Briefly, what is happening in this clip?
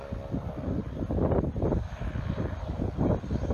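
Small turboprop airplane's engine and propeller running as it rolls along the runway, heard through gusty wind buffeting the microphone.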